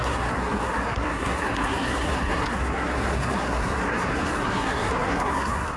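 Road traffic: cars passing close by on the road, a steady rush of tyre and engine noise that eases slightly near the end.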